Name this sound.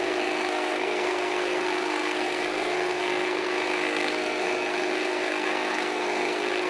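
electric motor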